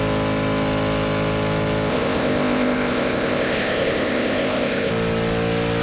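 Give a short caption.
Supercharged engine of a Chevy 3100 drag pickup heard from inside the cab. It runs steadily and is revved up and down briefly early on.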